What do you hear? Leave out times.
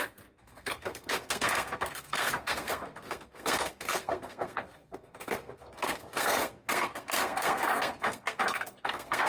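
Thin white plastic reflector sheet of an LED TV backlight crinkling and rustling as it is handled and lifted off the LED strips, with quick irregular crackles throughout.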